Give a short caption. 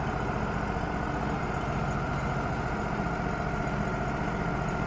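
Wood-Mizer LT35 hydraulic portable bandsaw mill running steadily, its engine droning under a steady high whine from the band, as the sawhead cuts the crooked hump off a cherry log.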